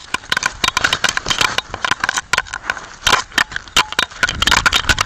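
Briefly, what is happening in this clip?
Handling noise from a camera worn by a running Jack Russell terrier: dense crackling and rattling as the camera knocks and rubs against the dog and its harness.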